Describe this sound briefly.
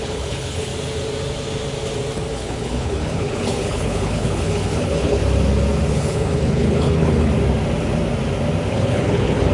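Passenger-cabin noise of a moving city bus on a wet road: a steady low running rumble with a constant hum and the hiss of tyres on wet asphalt.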